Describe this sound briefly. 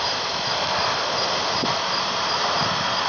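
Insects chirping in a high, even, rapid pulse, faint over steady outdoor background hiss.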